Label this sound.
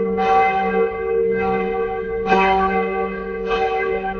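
church bell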